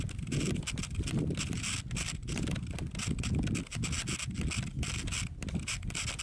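Continuous rustling, crackling and low buffeting from a microphone being carried along a rough dirt trail, with many quick clicks and crunches.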